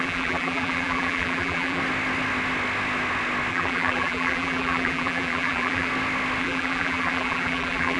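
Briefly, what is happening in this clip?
Quadcopter's electric motors still running at a steady speed while the craft lies crashed in the grass: a loud, unchanging hum with a whine above it.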